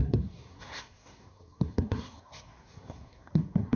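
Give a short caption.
Rubber mallet tapping a marble floor tile down into its mortar bed: four quick runs of sharp knocks, two to six at a time, with short pauses between.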